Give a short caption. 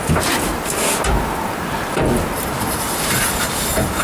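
Old Chevy pickup tailgate being handled and folded up against a log wall, with scrapes and knocks.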